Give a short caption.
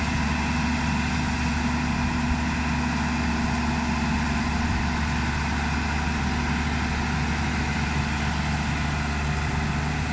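Diesel engine of a JCB JS205 tracked excavator running at a steady pitch as the machine crawls and slews on the back of a flatbed truck.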